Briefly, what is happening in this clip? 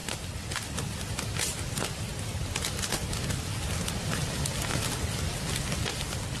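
Wood fire crackling in a fireplace: irregular sharp snaps and pops of burning firewood over a steady low rumble of the flames.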